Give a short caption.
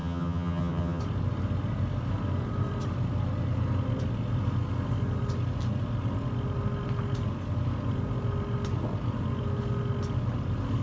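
A microdermabrasion machine's suction pump running with a steady hum while its wand is worked over the skin.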